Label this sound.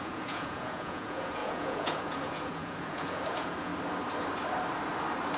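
pencil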